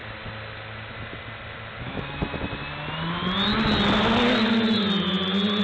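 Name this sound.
quadcopter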